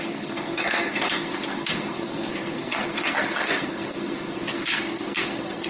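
A coonhound's toenails clicking on a hard floor as it walks, uneven clicks about two a second, over a steady low hum.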